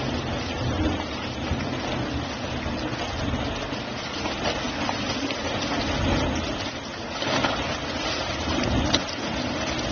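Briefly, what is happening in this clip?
Hot spring churning inside a steaming cave: a steady rush of splashing, sloshing water with a low rumble, swelling and easing a little.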